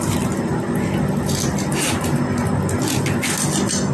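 A table knife cutting through a crisp-edged folded pathiri on a plate: a few soft crunches and sharp clicks as the blade breaks the crust and touches the plate, the loudest about three and a half seconds in.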